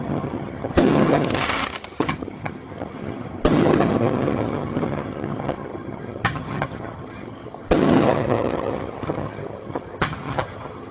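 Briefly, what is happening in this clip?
Nine-shot consumer fireworks cake firing its shots in sequence.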